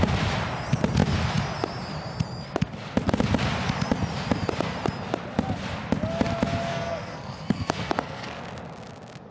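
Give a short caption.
Consumer firework cakes firing.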